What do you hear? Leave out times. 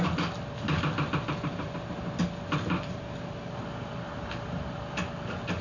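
Irregular taps and short bursts of rapid rattling clicks as a cat swats at a wand toy on a string, the toy knocking and clattering against the cat's paws and the chair.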